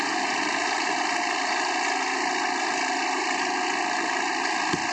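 Kubota tractor's diesel engine idling steadily, with a single short knock near the end.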